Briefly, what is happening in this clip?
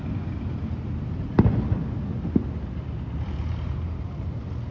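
Aerial firework shells bursting: about a dozen sharp bangs at irregular intervals, some in quick pairs, each trailing off in an echoing rumble.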